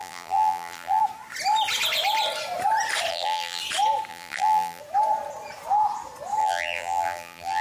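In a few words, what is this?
bird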